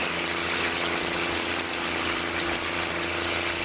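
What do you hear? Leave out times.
Diesel railcar of a commuter train.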